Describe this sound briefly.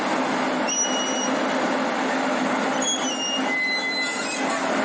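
Steel crawler tracks of a heavy tracked machine grinding and clanking over a hard concrete floor with a metallic-aggregate topping, over a steady low machine hum.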